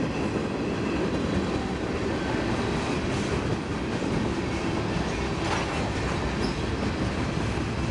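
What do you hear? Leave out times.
Freight cars of a mixed freight train (covered hoppers, a boxcar, tank cars) rolling steadily past: steel wheels rumbling and clattering over the rails, with a few sharp clanks.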